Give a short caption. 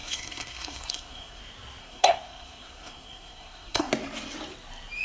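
Steel ladle stirring coconut milk into mashed bananas in a metal pot, clinking and scraping against the pot with irregular knocks.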